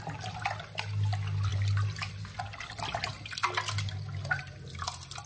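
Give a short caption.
Water running from a kitchen tap and splashing, with irregular splashes and clatter.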